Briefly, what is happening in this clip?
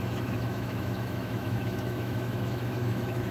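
Saltwater aquarium protein skimmer and sump running: steady bubbling, churning water over a low pump hum. The skimmer's valve is shut, so its collection cup is filling toward the shutoff float switch.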